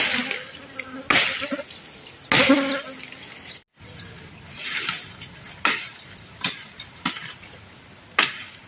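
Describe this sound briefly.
Machete blows chopping a wooden pole.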